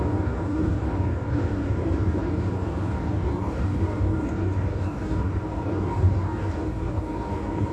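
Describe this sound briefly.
MTR M-Train electric metro car heard from inside while running through a tunnel: a steady rumble of wheels on rails.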